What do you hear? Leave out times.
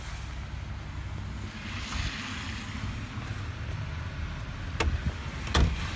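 A front door pulled shut: a sharp click.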